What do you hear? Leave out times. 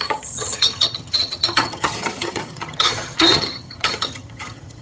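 China teacups rattling and clinking on a saucer as they are carried and set out.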